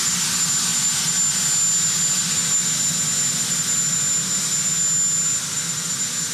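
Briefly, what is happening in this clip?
Sikorsky VH-3D Sea King helicopter running on the ground with its twin turboshaft engines going: a steady low drone under a constant high-pitched turbine whine.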